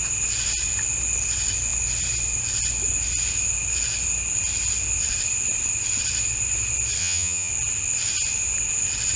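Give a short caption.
Crickets singing in a steady night chorus.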